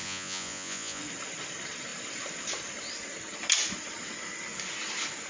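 Low steady hiss of a lit gas stove burner under a covered pot, with one sharp click just before three and a half seconds in.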